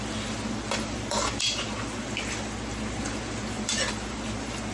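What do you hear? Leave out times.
A spatula stirs chicken feet in sauce in a hot nonstick frying pan, knocking and scraping against the pan several times. A light sizzle and a steady low hum run underneath.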